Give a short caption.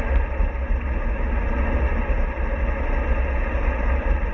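A vehicle running steadily: a deep, continuous rumble under a hiss of travel noise.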